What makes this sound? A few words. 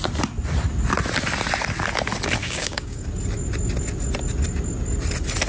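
paper and plastic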